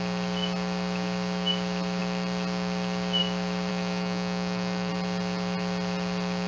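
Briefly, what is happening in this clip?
Steady electrical hum from the outdoor camera's audio.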